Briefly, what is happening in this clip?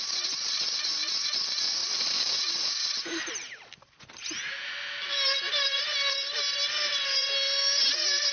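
Electric straight grinder with a burr whining at high speed as it cuts into the cast-iron 1G-FE engine block, widening the oil-filter passage for better lubrication.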